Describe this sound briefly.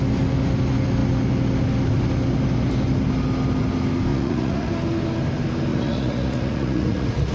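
Inside a 2005/06 Nova LFS city bus under way: the steady hum of its engine and drivetrain over road noise.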